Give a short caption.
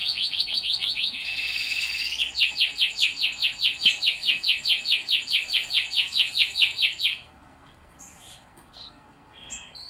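Zebra finch × owl finch hybrid chick, 19 days old, giving hand-feeding begging calls.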